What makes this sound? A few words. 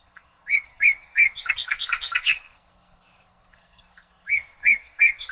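bird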